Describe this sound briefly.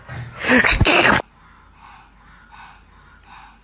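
Pug breathing noisily through its flat nose.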